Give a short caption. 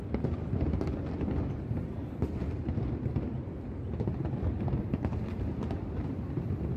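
Fireworks display going off: a continuous low rumble of shell bursts with many sharp pops and crackles throughout.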